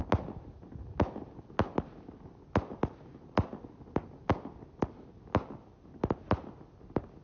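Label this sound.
firework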